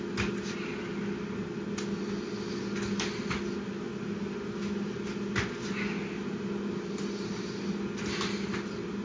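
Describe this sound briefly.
Burpees on an exercise mat.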